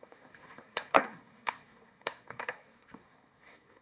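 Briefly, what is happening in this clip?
Irregular crackling and clicking of an empty plastic water bottle and puppy pads as young puppies tumble and scramble on them.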